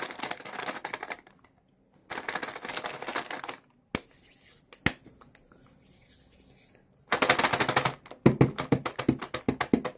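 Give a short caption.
Plastic candy wrappers crinkling and rustling as the packets are handled, in several short bursts.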